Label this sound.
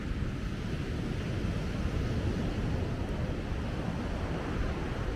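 ocean surf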